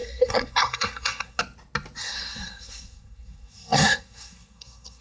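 A girl coughs once, loudly and sharply, about four seconds in, after a second or two of quick, clipped 'da da' vocal sounds and a short breathy hiss.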